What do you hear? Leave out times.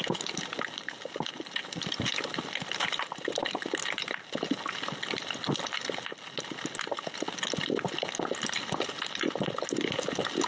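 Underwater coral-reef crackle: a dense, irregular patter of sharp clicks and pops with no letup, the sound of snapping shrimp on the reef.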